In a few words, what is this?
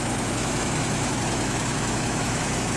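truck engine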